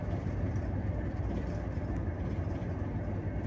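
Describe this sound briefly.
A boat's diesel engine running with a steady low rumble.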